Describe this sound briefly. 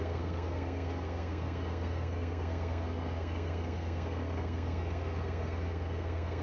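SNCF CC 72100-class diesel locomotive's Pielstick engine running with a heavy low drone as the train brakes to a stop.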